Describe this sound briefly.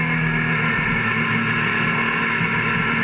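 Motorcycle engine running at a steady cruise from an onboard mount.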